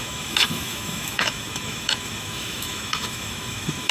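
Metal spoon clinking against a bowl while stirring and scooping rice porridge: about six sharp clinks at irregular intervals.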